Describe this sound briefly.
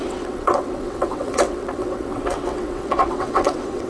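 Small metal clicks and scrapes as a 1 dB attenuator pad is screwed onto a coax connector, about five sharp ticks spaced irregularly over a faint steady hum.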